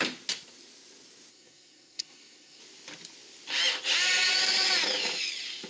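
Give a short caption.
Cordless drill-driver backing screws out of an aircraft's sheet-metal lower engine cowling.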